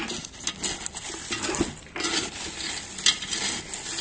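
A hand stirring a coarse potting mix of tepojal pumice stones, charcoal and orchid bark in a terracotta pot: the stones rattle and click against each other in an irregular run of small crunches.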